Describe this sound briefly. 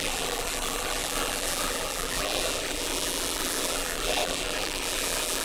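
Handheld hair dryer running steadily, blowing hot air on long hair that is pulled straight with a round brush.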